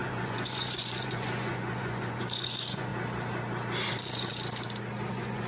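Four short bursts of metallic clicking and rasping from hand tools and parts at a Kawasaki KLX 140's clutch, as the spring bolts are turned out and the pressure plate comes off, over a steady low hum.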